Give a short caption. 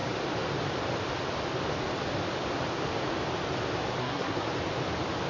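Flowing river water rushing steadily, an even noise that holds unchanged throughout.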